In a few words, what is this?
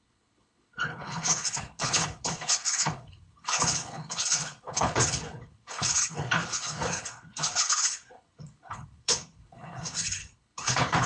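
frying pan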